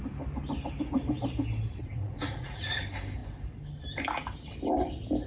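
Bird calls: scattered high chirps and peeps, with a louder, lower call about four and a half seconds in.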